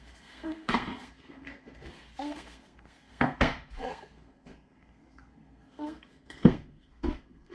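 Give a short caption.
A toddler babbling and making short vocal sounds, broken up now and then by sharp knocks.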